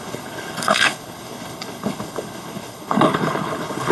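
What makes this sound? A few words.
fly-tying vise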